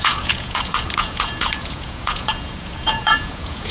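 Gravel poured from a small metal cup into a cup already full of gravel: a run of sharp ticks and clicks as the small stones drop and settle, with a brief metallic clink about three seconds in.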